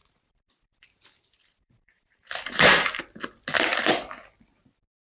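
Clear plastic wrapping being pulled and torn open by hand, crackling in two short bursts a little past halfway.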